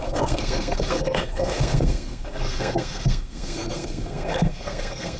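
Gloved hands handling a cardboard trading-card box: faint rubbing and rustling of the cardboard, with a few light taps and knocks as the box is turned and set down.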